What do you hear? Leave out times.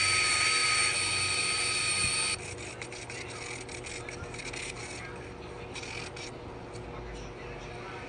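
Electric power sander with a high whine, a carved wooden cup pressed against its sanding pad.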